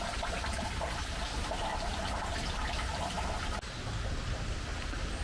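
Water trickling and splashing, with many small irregular ticks.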